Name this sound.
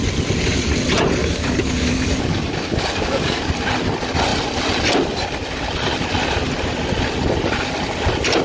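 concrete pump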